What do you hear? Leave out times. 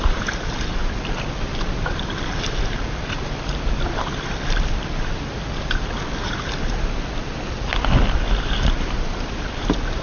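Kayak paddle strokes in calm water.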